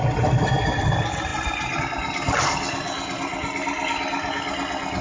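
Radio-controlled dump truck model crawling over a muddy dirt track: a faint steady running sound with a thin high whine, and one sharp crackle about two and a half seconds in.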